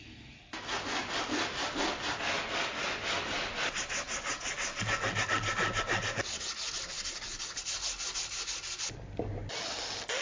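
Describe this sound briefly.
Abrasive sanding and grinding on a steel cleaver blade and its wooden handle, in several short spells: quick rhythmic scraping strokes, a stretch of steady power-tool sanding, stop-start bursts.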